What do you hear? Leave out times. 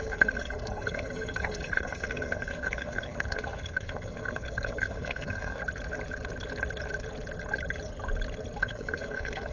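Steady trickle of water running into a small garden pond, with small drips and light splashes from a small bird bathing in the shallows.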